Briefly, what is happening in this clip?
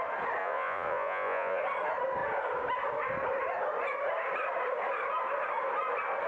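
Many kennelled dogs barking and yipping at once, making a steady, unbroken din.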